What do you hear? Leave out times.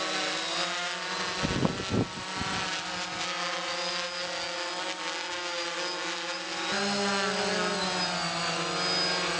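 Quadcopter drone's propellers buzzing as it hovers and manoeuvres, their pitch wavering up and down as the motors speed up and slow down.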